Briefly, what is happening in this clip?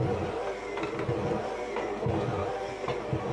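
Handheld electric mixer running steadily while it works a thick, sticky brioche dough in a glass bowl. Irregular low knocks and a few sharp clicks come through as the mixer heads bump and drag the dough against the bowl.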